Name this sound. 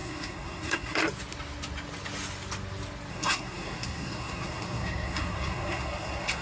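pipe puffing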